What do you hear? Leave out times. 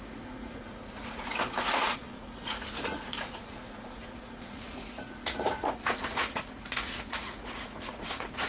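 Cut raw potatoes clacking against a metal mixing bowl as they are tossed by hand in spices and Japanese bread crumbs.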